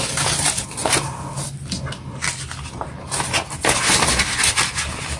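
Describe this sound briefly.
Paper banknotes and a clear plastic binder envelope being handled: quiet, irregular crinkling and rustling with small clicks as bills are slid into the pouch.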